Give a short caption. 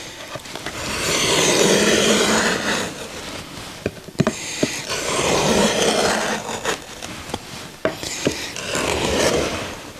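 Wheel marking gauge drawn along the edge of a birch plywood panel, scoring a line with three long scraping strokes.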